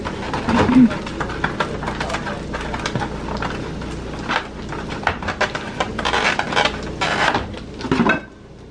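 Chicken strips and sausage sizzling steadily in a stainless steel skillet, with frequent clicks and knocks as a foam egg carton is handled and opened beside the pan. The sizzle drops away near the end.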